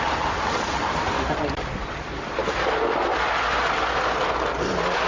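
Dried chickpeas rattling and rustling as they are scooped by hand from a woven sack into a plastic bucket, over a steady low hum.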